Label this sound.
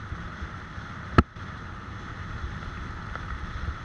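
tyres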